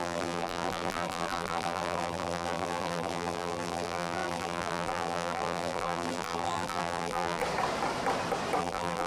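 Indoor swimming-pool hall during a freestyle race: a steady wash of crowd and water noise, with many scattered sharp snaps that come more often from about half a second in.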